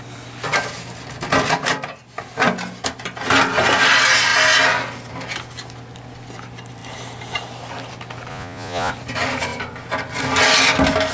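Sheet-metal case of a HeathKit IP-12 battery eliminator being worked loose and slid off its chassis: a few metal knocks and clanks, then a long metal scrape about four seconds in, and another scrape and clatter near the end.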